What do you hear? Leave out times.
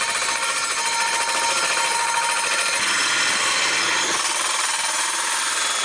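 Cordless drill spinning a hole saw that cuts through the edge of an electric skateboard deck.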